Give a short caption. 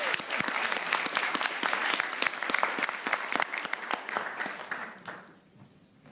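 Audience applauding.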